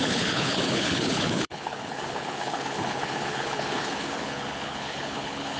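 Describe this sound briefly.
Truxor DM 5000 amphibious tool carrier running across water, its engine droning steadily over the splash and churn of water thrown up at its rear.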